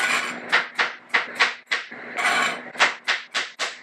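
Chef's knife chopping soft dragon fruit on a plastic cutting board: quick knocks of the blade hitting the board, two to three a second, in short runs with brief pauses between.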